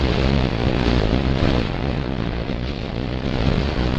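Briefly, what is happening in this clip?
Loud, steady wind rushing over the microphone of a camera carried by a skier going downhill, mixed with the skis sliding on snow.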